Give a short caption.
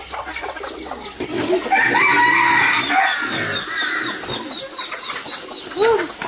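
Chickens clucking, with roosters crowing several times.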